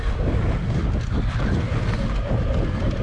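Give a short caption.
Mountain bike riding over a rough dirt trail, heard through a handlebar-mounted camera: a steady low rumble of tyres and frame, broken by frequent rattles and knocks over bumps.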